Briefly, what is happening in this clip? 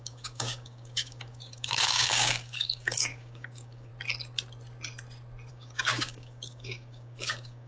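Handling and eating from a styrofoam takeout clamshell: scattered clicks and knocks of the foam box and a utensil, with chewing.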